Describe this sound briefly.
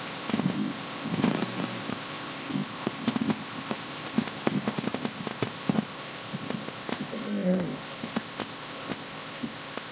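Steady electrical hum and hiss from a home computer recording setup.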